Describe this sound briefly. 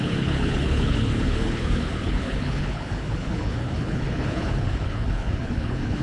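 Road traffic on the street alongside.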